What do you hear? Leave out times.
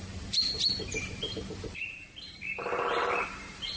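Birdsong: a small bird's short chirps repeated in quick runs, with four longer, lower croaks of a common raven.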